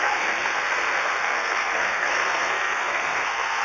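A large studio audience applauding, steady clapping throughout.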